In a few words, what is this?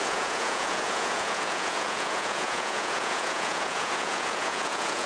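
rain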